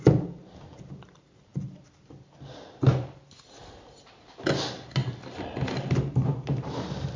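Plastic blender cup and blade assembly being handled: a few separate knocks as the blade lid is set on the cup, then, from about four and a half seconds in, a longer stretch of rubbing and rattling as the lid is screwed down onto the cup of dried celery pieces.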